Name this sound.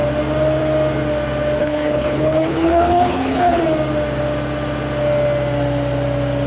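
telehandler engine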